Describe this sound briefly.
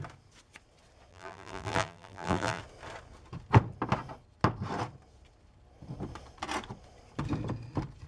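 Irregular series of hammer blows and metal clanks as the worn rear wheel bearing of an ATV is knocked out of its heated cast hub carrier, which sits on wooden blocks, so many strikes land as dull thunks.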